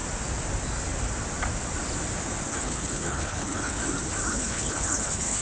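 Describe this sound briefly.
Cicadas buzzing steadily.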